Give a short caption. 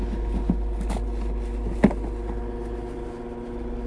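Steady drone of a sand-dredging machine's engine running at a constant pace.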